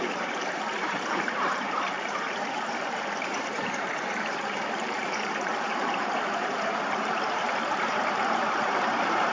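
Steady rushing outdoor background noise, with no distinct events, growing slightly louder near the end.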